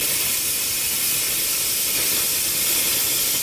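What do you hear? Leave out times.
Air plasma cutter cutting through 10 mm thick steel plate: the loud, steady hiss of the compressed-air plasma arc, unbroken while the torch travels along the cut.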